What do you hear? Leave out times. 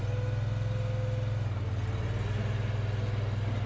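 Engine of a Magnatrac MK2000 mini crawler loader-backhoe running steadily while the machine is driven.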